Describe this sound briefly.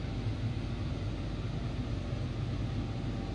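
Interior noise of a Marmaray E32000 electric commuter train car: a steady low rumble with an even hiss over it.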